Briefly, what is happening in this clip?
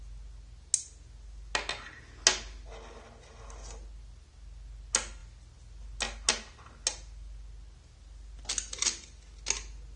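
Small magnetic rods snapping onto steel balls with sharp metallic clicks, scattered irregularly, with a few short stretches of rattling as pieces are handled and set down on a wooden tabletop. A steady low hum runs underneath.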